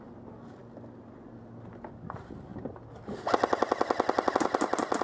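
Airsoft electric rifle (AEG) firing a full-auto burst: a rapid, even stream of shots lasting about two seconds, starting about three and a half seconds in.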